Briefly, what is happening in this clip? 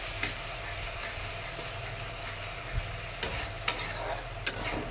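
Spice masala paste sizzling in a steel kadai while a steel spatula stirs and scrapes through it.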